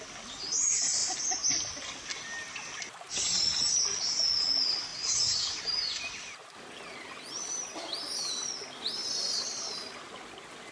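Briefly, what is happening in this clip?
High-pitched animal calls.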